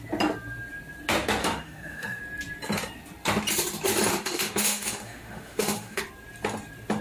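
A metal utensil clinking and knocking against a cooking pot in about ten irregular knocks. One knock leaves a thin metallic ring hanging for a couple of seconds.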